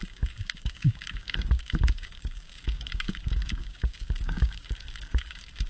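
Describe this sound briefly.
Underwater noise picked up through a camera housing on a speargun during a freedive: a low rumble of water moving and gurgling against the housing, with many scattered clicks and knocks.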